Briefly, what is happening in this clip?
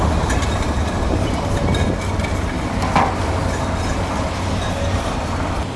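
Heavy demolition machinery, a Komatsu tracked excavator's diesel engine among it, running steadily with a low rumble while rubble is worked.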